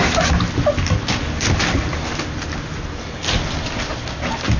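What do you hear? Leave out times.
Black Labrador retriever puppies feeding from a bowl together, with brief squeaks and grunts over a busy run of small clicks and knocks.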